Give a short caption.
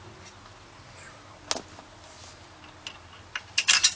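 Scattered metal clinks and knocks of a front wheel hub bearing assembly and its parts being handled and worked onto the steering knuckle.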